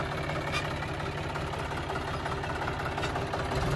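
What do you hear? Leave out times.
John Deere tractor's diesel engine running steadily under load as the tractor crawls through deep mud ruts, with a few brief knocks and jolts along the way.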